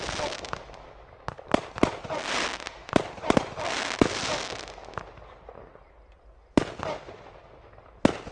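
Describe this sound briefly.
Class C consumer aerial fireworks going off.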